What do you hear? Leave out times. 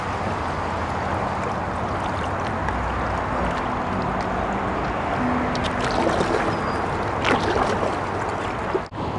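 Kayak paddles dipping and splashing in river water, with water sloshing against the kayak hulls as a steady rushing wash and a few light knocks.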